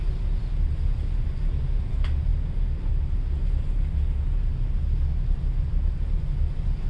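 Steady low rumble with wind buffeting the microphone, like being out in the open by a ship passing through a canal. A faint short click comes about two seconds in.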